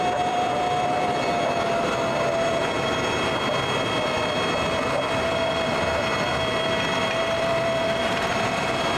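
M1A2 Abrams tank's AGT1500 gas-turbine engine running: a loud, steady rush with a high turbine whine that dips slightly in pitch a second or two in.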